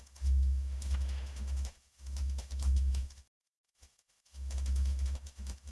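Typing on a computer keyboard in three short runs of keystrokes with brief pauses between, the clicks carrying a deep thud beneath them.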